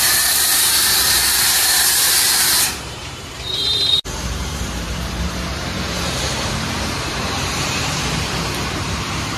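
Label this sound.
pressure washer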